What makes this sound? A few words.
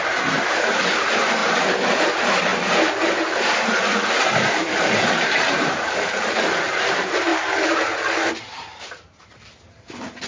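machine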